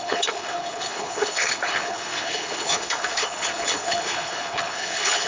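Scattered light metallic clicks and scrapes as the washer and retaining nut are threaded back onto a riding mower's blade bolt by hand, over a faint steady hum.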